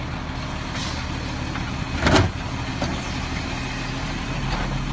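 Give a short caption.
Mack MR AutoReach side-loader garbage truck's diesel engine running while its automated arm lifts and tips a recycling cart, with a few sharp knocks from the cart.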